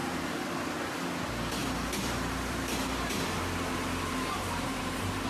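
TRA Taroko Express (TEMU1000) electric multiple unit rolling slowly past along a station platform: a steady low hum with pairs of sharp wheel clacks over rail joints, two pairs one and a half to three and a half seconds in and another near the end.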